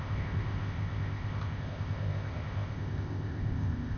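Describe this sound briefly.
Loud, steady hum and air rush of running workshop machinery.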